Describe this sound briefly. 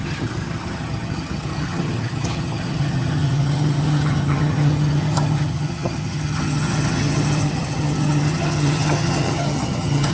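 Stone-masonry site sound.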